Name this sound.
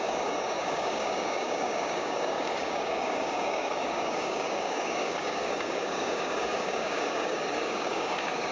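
camp stove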